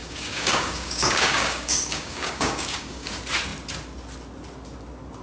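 A handful of short, irregularly spaced scuffs and rustles over about three seconds, then quiet room tone.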